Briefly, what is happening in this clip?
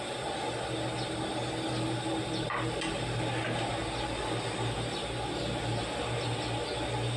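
Gas burner running steadily under a pan of coconut-milk soup being brought to the boil.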